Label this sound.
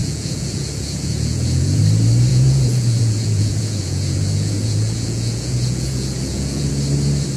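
insects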